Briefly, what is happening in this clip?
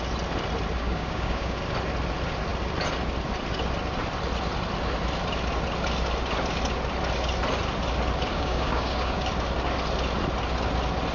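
Diesel locomotive engines idling steadily close by, with a constant low hum.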